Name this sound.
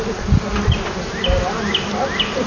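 honeybees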